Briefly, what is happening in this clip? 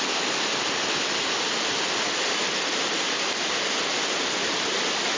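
Waterfall pouring over a rock face: a loud, steady rush of falling white water that does not change.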